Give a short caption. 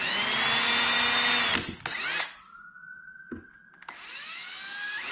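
Ridgid cordless drill boring pilot holes into a wooden subwoofer enclosure: three runs of motor whine, each rising in pitch as the drill spins up, with short pauses between them.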